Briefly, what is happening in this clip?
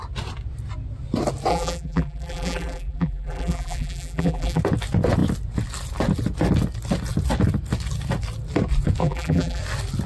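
Metal spoon stirring a thick, wet mixture of grated vegetables and shredded meat in a metal bowl: squelching, with irregular clicks and scrapes of the spoon against the bowl.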